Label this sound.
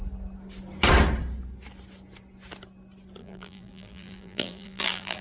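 oven door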